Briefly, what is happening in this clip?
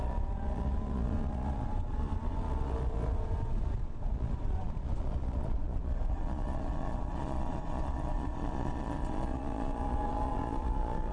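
Mazda Miata race car's four-cylinder engine heard from inside the stripped cabin at full effort.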